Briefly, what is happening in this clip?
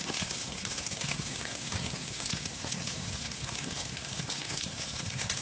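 Wood fire burning in a fireplace: steady low flame noise with frequent sharp, irregular crackles and pops from the burning wood.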